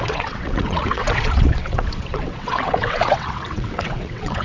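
Kayak paddle strokes in river water: the blade dipping and splashing, with water dripping, in two or three clusters.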